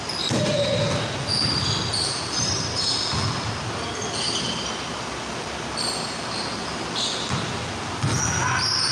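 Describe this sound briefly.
Basketballs bouncing on a hardwood gym floor, with sneakers squeaking in many short high-pitched chirps, echoing in a large gym.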